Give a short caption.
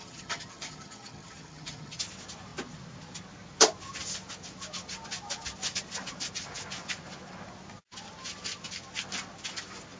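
Work-site ambience: scattered light clicks and taps over a faint steady low hum.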